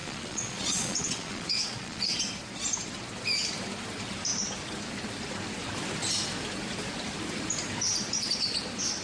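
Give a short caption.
Small birds chirping, short high calls repeated many times over a steady background hiss.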